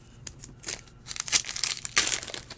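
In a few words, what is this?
card pack wrapper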